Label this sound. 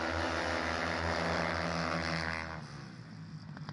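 speedway motorcycle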